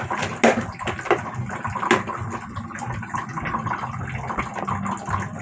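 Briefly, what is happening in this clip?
Stovetop cooking sounds: a pot of water simmering for poaching eggs, with scattered clicks and knocks of utensils against pans.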